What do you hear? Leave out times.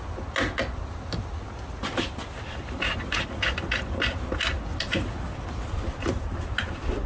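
Irregular light clicks and taps of a wrench and the plastic vacuum-line fitting being worked loose at a brake booster.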